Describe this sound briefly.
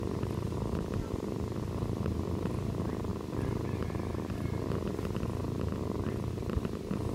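Mother cat purring steadily while nursing her kittens, a low continuous rumble, with faint scattered clicks.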